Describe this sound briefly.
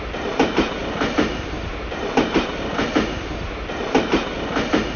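Train wheels clattering over rail joints.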